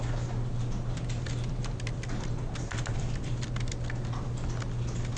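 Typing on a computer keyboard: light key clicks at irregular spacing, a few louder around the middle, over a low steady hum.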